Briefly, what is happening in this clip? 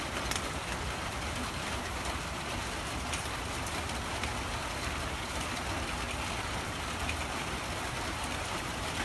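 Cat eating wet food from a small metal dish: scattered soft, wet chewing clicks over a steady hiss.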